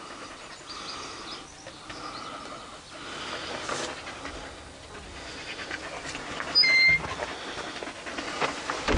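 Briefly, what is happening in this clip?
Footsteps crunching and rustling through dry grass and debris.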